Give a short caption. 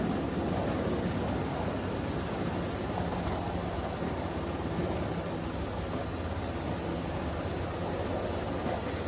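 Miniature railway train running steadily along the track, heard from the cab of its class 31 model locomotive: a continuous, even running noise with no breaks or changes.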